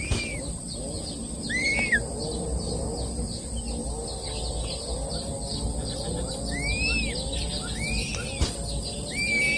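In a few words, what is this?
eagle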